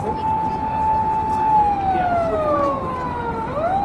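Emergency vehicle siren wailing: the tone rises quickly, holds steady high for about a second and a half, falls slowly over about two seconds, then rises again near the end.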